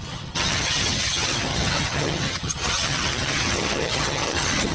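Plastic bag crinkling and rustling as a cat thrashes about tangled in it, a dense crackle that starts suddenly about half a second in.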